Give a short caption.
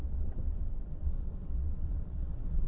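Car cabin rumble from road and tyre noise while driving slowly, with the engine's tone rising and falling.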